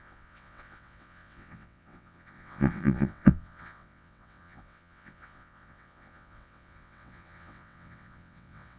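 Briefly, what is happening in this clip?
Skis sliding on packed snow.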